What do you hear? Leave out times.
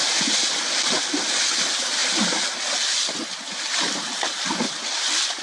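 Friesian horses splashing in a shallow stream.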